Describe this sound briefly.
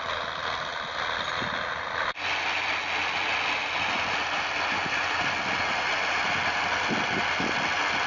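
Massey Ferguson MF 1078 tractor, fitted with a new engine, running steadily under load as it pulls a disc harrow through the soil.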